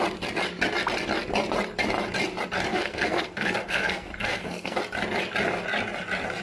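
A wooden-handled spoon stirring a thin sauce in an unglazed clay pot, scraping and rubbing against the clay in rapid, irregular strokes.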